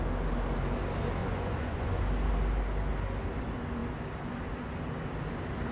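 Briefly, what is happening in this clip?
Steady city street traffic noise: a continuous rumble of vehicle engines and tyres passing by.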